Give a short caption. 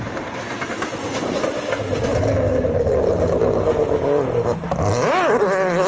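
Fouquet Mazda prototype rally car's engine passing at speed: it nears with a rising rush, the pitch wavers and falls as it slows through a corner on the wet road.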